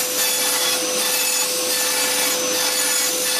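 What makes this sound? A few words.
band saw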